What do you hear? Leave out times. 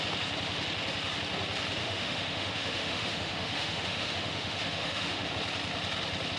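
Drum concrete mixer running steadily, its drum turning with a load of concrete.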